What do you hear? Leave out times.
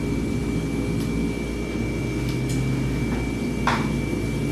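Crushed peanuts sprinkled onto a sauced fresh lumpia on a plate, with a few light, sharp clicks scattered through as bits land, over a steady low hum.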